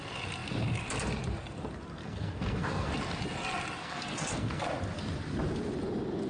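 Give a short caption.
Stunt scooter wheels rolling over the floor and ramps of an indoor skatepark, with several sharp clacks as the scooter hits the surface.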